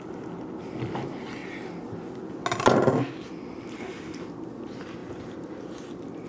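A big knife cutting through a smoked brisket on a wooden cutting board, then a short, loud clatter about two and a half seconds in as the knife is laid down on the countertop.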